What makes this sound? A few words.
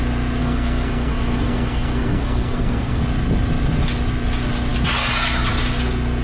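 engine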